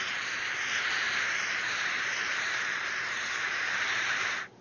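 Aerosol can of freezing cosmetic mist, driven by liquefied-gas propellant, spraying onto a tissue in one long, steady hiss that cuts off near the end.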